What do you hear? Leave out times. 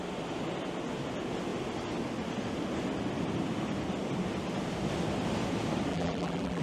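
A waterfall in heavy flood pouring down inside a rock chamber, a steady, loud rush of falling water and spray.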